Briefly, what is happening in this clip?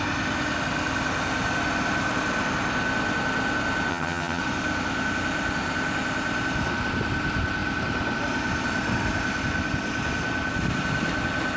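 The bucket truck's 6.4-litre diesel engine running steadily to power the Altec aerial boom's hydraulics while the boom is raised and extended, with a steady high whine over the engine hum.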